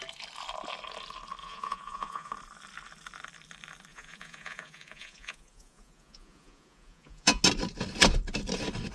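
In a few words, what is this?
pouring liquid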